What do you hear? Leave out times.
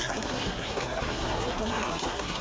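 Wind buffeting the microphone over lapping, splashing water, with a few sharp knocks.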